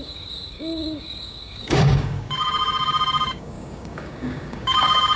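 A telephone ringing twice, each ring about a second long. Before it come two low hoots over a faint steady high tone, then a loud thump about two seconds in.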